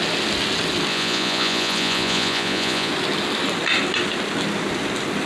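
Onion and spice paste sizzling steadily in oil in an iron kadai, stirred with a steel spatula. Two light clinks come about three and a half seconds in.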